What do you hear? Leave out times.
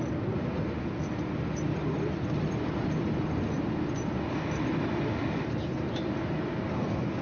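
Steady engine and road noise of a moving vehicle, continuous without sharp breaks.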